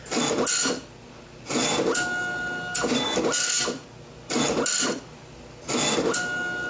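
Apple ImageWriter II dot-matrix printer printing a graphic line by line: about five passes of the print head, each a buzzing rasp under a second long with a steady whine, separated by short pauses.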